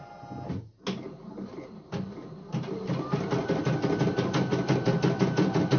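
CNY E900 computerised embroidery machine starting a design. A short tone and a few clicks come first. About two and a half seconds in it begins stitching with a rapid, even needle rhythm over a steady motor whine.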